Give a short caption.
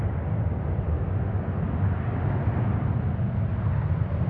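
Boeing 787-8 airliner's Rolls-Royce Trent 1000 turbofans in reverse thrust during the landing rollout.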